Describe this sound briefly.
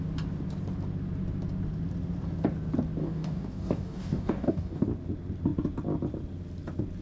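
Pickup truck engine running steadily.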